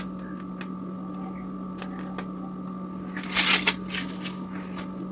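Low, steady background hum with scattered faint clicks, and a short rustle about three and a half seconds in as a hand moves close to the microphone.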